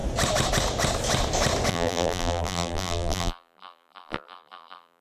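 Footsteps crunching and rustling through dry leaf litter on a forest floor, about four steps a second, over heavy rustling. The sound cuts off abruptly about three seconds in, leaving near quiet broken by a few faint sharp clicks.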